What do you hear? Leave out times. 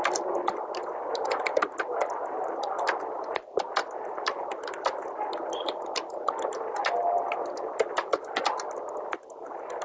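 Computer keyboard keys clicking as someone types a sentence, in irregular taps with short pauses, over a steady background hiss.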